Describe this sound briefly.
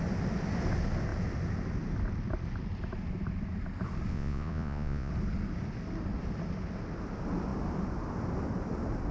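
Wind rushing over the microphone of a camera mounted on a hang glider's wing in flight: a steady, loud, rumbling rush of airflow with no break.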